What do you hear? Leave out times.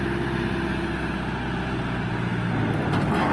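Engine of a tractor-mounted crane running steadily as the crane lifts an overturned box truck.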